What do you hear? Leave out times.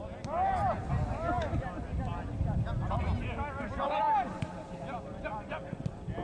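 Players calling and shouting across an outdoor soccer field, many short rising-and-falling shouts heard at a distance, with a couple of sharp knocks and some wind rumble.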